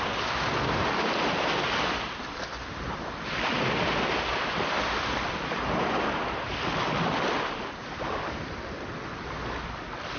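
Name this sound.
ocean waves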